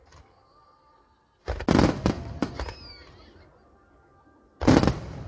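Aerial fireworks shells bursting in the finale: two loud volleys of sharp bangs about three seconds apart, each trailing off in a rumbling echo, then a smaller single bang near the end.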